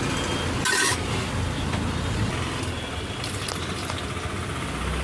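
Oil sizzling in a large iron kadai as balls of undampori batter deep-fry, over a low steady rumble. About a second in there is one sharp metallic clank of the ladle against the pan, and later a much fainter click.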